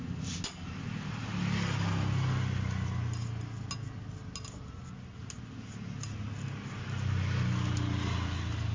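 A few sharp metal clicks as the loosened nut of a scooter's CVT rear pulley is spun off by hand against its chain holder tool, over a low vehicle rumble that swells and fades twice.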